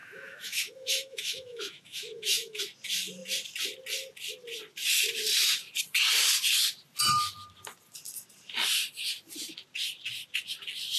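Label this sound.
paintbrush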